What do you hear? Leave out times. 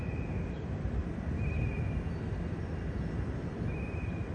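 Steady low outdoor rumble, uneven in level, with four short high-pitched tones sounding through it.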